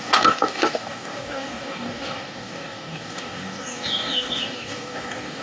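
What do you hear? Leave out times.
Hands rubbing seasoning into a raw whole duck on a metal tray, heard as several bursts of rapid ticking and rustling, with insects buzzing around.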